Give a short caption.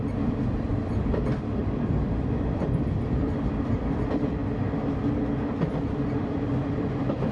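KiHa 31 diesel railcar running along the line: a steady engine drone with the clickety-clack of the wheels over rail joints.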